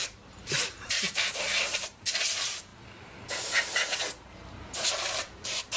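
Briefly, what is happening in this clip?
Compressed air hissing in about ten short and longer bursts, blowing dust out of a Drobo disk array's metal drive chassis.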